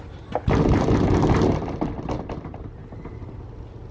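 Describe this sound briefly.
Metal roll-up shop door being raised by its hand chain.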